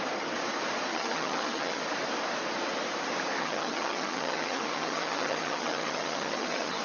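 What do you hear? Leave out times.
Mountain stream rushing and splashing over stones and a small riffle, a steady even rush of water.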